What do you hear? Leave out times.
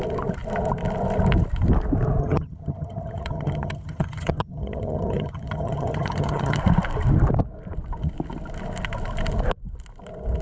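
Muffled underwater noise heard through a submerged camera housing: a steady rush and gurgle of water as the diver swims, with a few sharp clicks.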